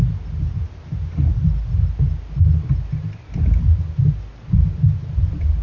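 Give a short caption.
Muffled, uneven low rumbling and thumping from wind buffeting the microphone and the small boat riding the swell. Nothing higher-pitched stands out above it.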